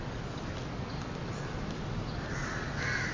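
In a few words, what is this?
crow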